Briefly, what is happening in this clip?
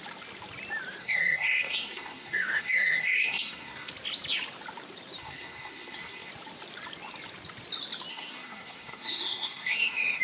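Eurasian blackbird singing.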